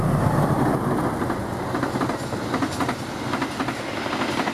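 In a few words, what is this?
train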